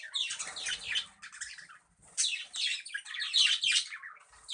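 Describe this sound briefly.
A breeding colony of budgerigars chattering and squawking, shrill bursts of calls coming one after another with short gaps between them.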